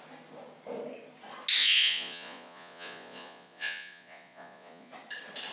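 Sharp clicks. The loudest comes about two seconds in and is doubled, with fainter single clicks near four and five and a half seconds.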